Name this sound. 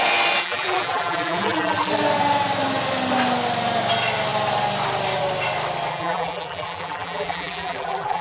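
power tool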